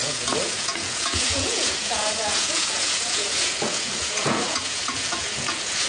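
Tomato, pepper and parsley sauce sizzling in a frying pan as a spatula stirs it, with short scrapes and clicks of the spatula against the pan over a steady hiss.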